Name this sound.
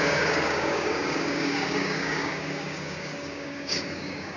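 vehicle engine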